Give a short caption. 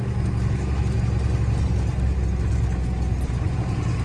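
Diesel truck engine running while driving, heard from inside the cab: a low, even drone.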